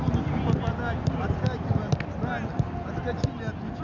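Footballs being kicked back and forth in a passing drill: a string of sharp thuds, roughly one every half second, with players' voices calling in the background.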